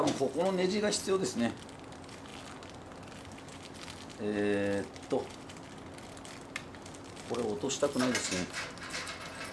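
A man laughs, then rummages through a small plastic bag of grill assembly screws and washers: faint crinkling of plastic and small metallic clicks. A short hum comes about halfway through, and muttering near the end.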